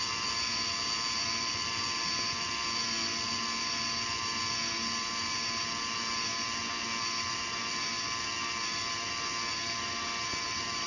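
Geared DC motor, about 30-to-1, turning a threaded lead screw: a steady, loud mechanical whir made of several fixed tones as it raises the steak platform off the grill once the meat has reached temperature. It cuts off suddenly at the end.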